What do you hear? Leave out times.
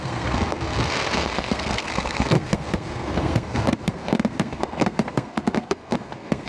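Fireworks display.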